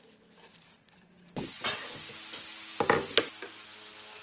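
A few sharp knocks and clicks of a drill and screws being handled against a wooden board, the loudest about three seconds in, after a nearly silent first second and a half.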